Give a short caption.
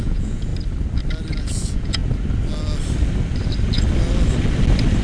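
Strong wind rushing over the microphone of a selfie-stick camera in tandem paraglider flight.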